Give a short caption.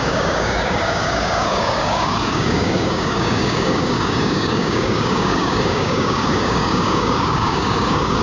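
Hose-fed propane torch burning with a steady blue flame: a continuous loud rushing hiss whose tone shifts slightly as the flame is moved, here heat-shrinking window tint film onto a curved windshield.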